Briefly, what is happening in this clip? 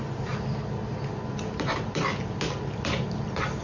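Eating sounds from rice being eaten fast: irregular sharp clicks and smacks of a spoon on plates and of chewing mouths, over a steady low hum.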